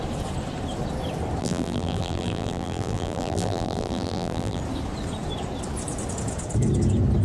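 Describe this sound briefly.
Small birds chirping in short, high, scattered calls over a low steady background rumble.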